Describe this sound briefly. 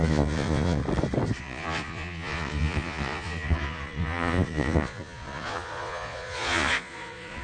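Goblin 700 electric RC helicopter with three-blade main and tail rotors flying aerobatics: rotor blades swishing and the motor whining, the pitch sweeping up and down with the manoeuvres.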